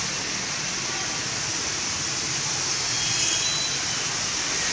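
Steady street traffic noise from passing vehicles, a continuous even wash of engine and road sound.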